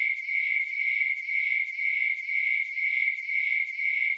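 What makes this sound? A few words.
cricket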